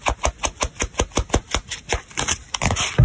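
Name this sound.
ink dabbing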